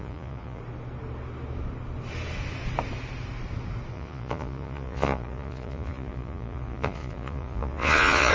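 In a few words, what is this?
ratchet wrench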